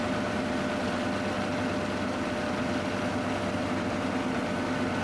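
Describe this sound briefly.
Steady mechanical hum of a standing passenger train's machinery, holding several even tones over a low pulsing drone.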